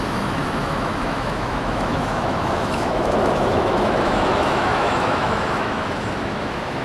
Soundscapes > Urban
High Street Evening Traffic
High street traffic, recorded on a sunny Saturday evening in spring. Cars, bustle, even some shouting.